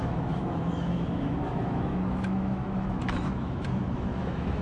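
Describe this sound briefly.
Go-kart motor running at speed, heard from on board, its pitch rising and falling as the kart speeds up and slows through the corners over a steady rushing noise.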